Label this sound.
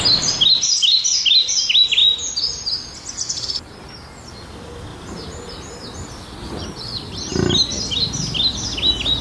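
waterfall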